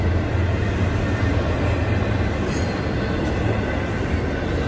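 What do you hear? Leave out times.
Intermodal freight train's cars rolling past, a steady rumble of wheels on rail.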